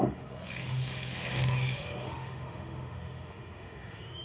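The bonnet of a 1992 Suzuki Mehran being opened: a sharp click from the release catch, then a rustling noise for about a second as it is raised. A steady engine hum runs underneath.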